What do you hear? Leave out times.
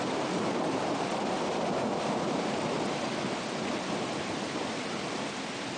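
Steady rain hiss.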